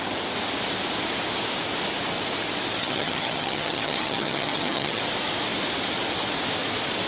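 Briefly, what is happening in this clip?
Small mountain waterfall cascading over boulders into a rocky pool: a steady, loud rush and splash of falling water.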